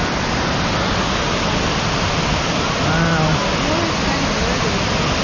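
Rutledge Falls, a waterfall pouring over stepped rock ledges into a pool, making a steady, even rushing noise.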